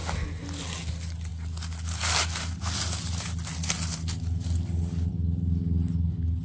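Dry leaf litter rustling and crunching in irregular bursts as someone steps and reaches through it, over a steady low hum.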